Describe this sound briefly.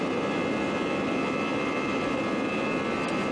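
Airbus A320's twin turbofan engines heard from inside the cabin, spooling up to takeoff thrust.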